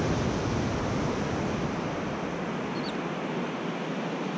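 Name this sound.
ocean surf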